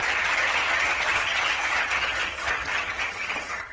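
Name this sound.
audience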